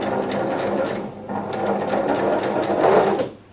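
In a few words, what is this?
sewing machine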